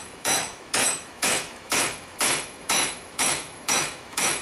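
Hand hammer striking a hot steel railroad spike clamped in a vise, steady blows about two a second, each with a short high metallic ring. The smith is forging the spike's end into a bull's head, drawing the top down toward the front and working the horns out.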